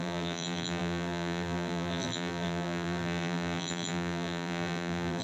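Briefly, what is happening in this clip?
Computer mouse buttons clicking in small groups of two or three, faint against quiet room tone.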